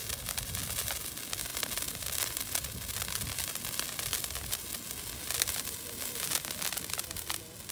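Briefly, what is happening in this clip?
Japanese handheld firework burning, shooting a jet of sparks: a steady fizzing hiss peppered with crackling.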